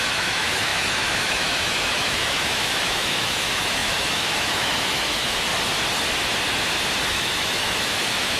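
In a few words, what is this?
steam locomotive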